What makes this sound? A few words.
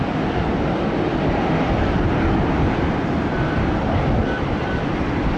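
aircraft engine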